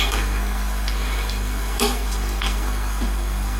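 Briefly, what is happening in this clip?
Scattered soft clicks and taps at irregular intervals from hands touching each other and brushing clothing while signing, over a steady low hum.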